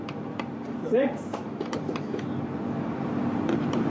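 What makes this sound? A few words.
clapping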